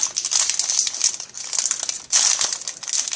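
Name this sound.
paper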